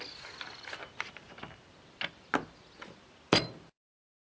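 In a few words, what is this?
paper handling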